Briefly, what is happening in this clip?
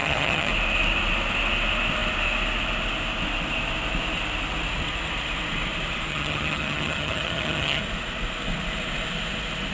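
Diesel passenger train running past at low speed.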